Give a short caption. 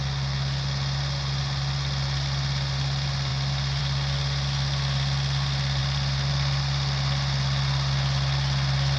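VST Shakti MT 270 compact tractor's diesel engine running steadily, growing gradually louder as the tractor comes closer.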